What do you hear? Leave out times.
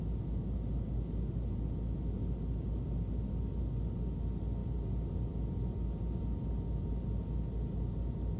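Airliner engine and airflow rumble heard from inside the passenger cabin, loud and steady, with a faint thin whine above it.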